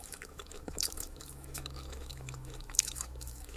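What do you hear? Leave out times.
Close-up biting and chewing of soaked Ural chalk coated in blue Uzbek clay.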